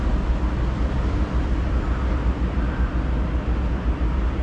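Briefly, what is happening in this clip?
Tokyu Toyoko Line electric commuter train running along the track: a steady low rumble with faint whining tones that come and go.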